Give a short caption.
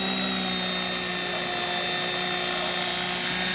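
Radio-controlled scale model helicopter (a HeliBaby replica) hovering, its motor and main rotor giving a steady whine.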